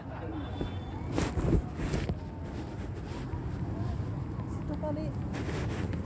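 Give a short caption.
Indistinct, distant voices of people talking over a steady outdoor background rumble.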